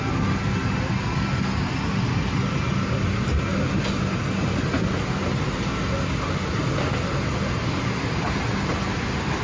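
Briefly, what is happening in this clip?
Steady rumble of a vehicle in motion.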